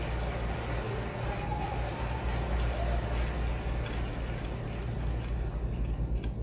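Irregular light clicks and taps from a RAW cigarette-rolling machine being stuffed with ground flower by hand, over a steady low hum.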